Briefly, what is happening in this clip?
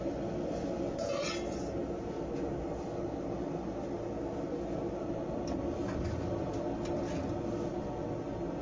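Metal pots and utensils clinking and clattering on a gas stove, with a few sharp clinks.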